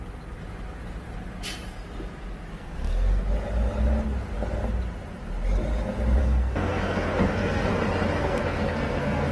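Heavy diesel earthmoving machinery at work. A short sharp hiss comes near two seconds in. A low engine rumble starts surging about three seconds in, and from about seven seconds the engine sound gets suddenly louder and runs on steadily.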